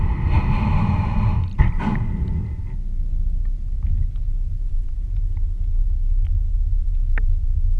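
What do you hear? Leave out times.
Low, steady underwater rumble of moving water heard through a GoPro's waterproof housing on a shallow sandy seabed.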